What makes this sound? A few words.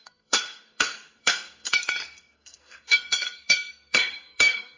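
hammer and anvil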